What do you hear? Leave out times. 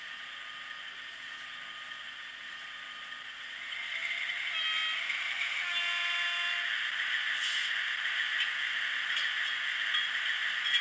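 Sound decoder of a model CC 68000 diesel locomotive playing a simulated diesel engine through its small speaker.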